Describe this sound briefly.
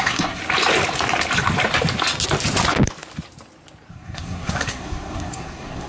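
Water splashing and sloshing in a plastic tub as capuchin monkeys move about in it, in irregular bursts.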